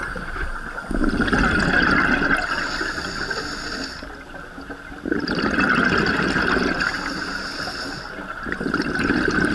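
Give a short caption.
Scuba breathing heard underwater through the camera housing.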